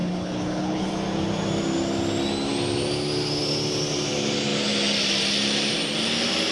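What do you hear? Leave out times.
John Deere super stock pulling tractor's turbocharged diesel engine running under full load as it pulls the sled.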